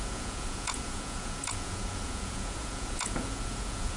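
Computer mouse clicking: a few sharp single clicks about a second apart, over a faint steady hum.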